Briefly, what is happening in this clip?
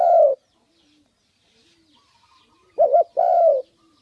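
Spotted dove cooing close up.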